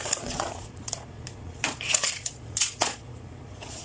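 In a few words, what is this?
plastic bag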